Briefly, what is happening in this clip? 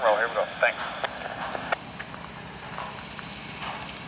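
Unintelligible voice chatter squeezed into a narrow band, typical of a railroad scanner radio.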